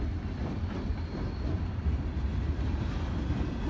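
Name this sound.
freight train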